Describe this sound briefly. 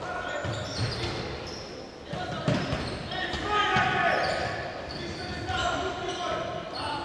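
Basketball game sounds in a large, echoing sports hall: the ball bouncing on the wooden court, with voices calling out on and around the court.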